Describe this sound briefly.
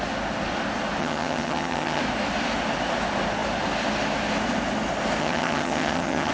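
ČME3 diesel shunting locomotive's six-cylinder engine pulling away with a heavy freight train, growing steadily louder as it approaches and passes.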